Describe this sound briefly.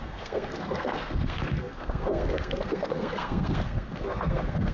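Kayak paddle strokes: the blades dipping and splashing in the water in a repeated rhythm, with water washing against the hull. Wind buffets the microphone with a low rumble throughout.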